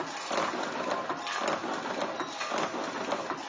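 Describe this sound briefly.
Automatic wire-forming machine running in production at about 60 parts a minute.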